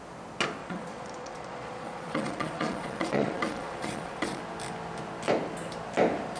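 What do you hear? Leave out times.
Clicks and light knocks of hands and tools fitting the plastic fuel-filler bezel into a pickup truck's fuel door opening.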